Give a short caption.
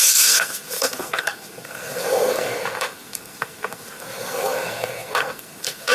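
Scoring tool drawn along a groove of a scoring board, pressing a score line into cardstock.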